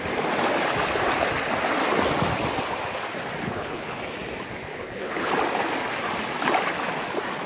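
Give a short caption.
Small sea waves lapping at the shore, a steady wash that swells and eases, with a few light clicks scattered through it.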